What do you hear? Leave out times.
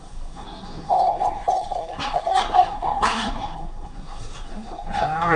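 Sheep in a pen bleating.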